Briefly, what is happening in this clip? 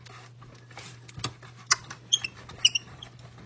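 Hands handling paper-crafting pieces and clear plastic on a desk.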